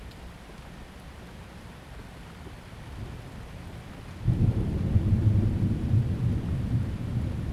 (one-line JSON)
{"title": "Colchester, Essex, UK - Thunderstorm over Colchester", "date": "2014-07-13 21:00:00", "latitude": "51.87", "longitude": "0.88", "altitude": "38", "timezone": "Europe/London"}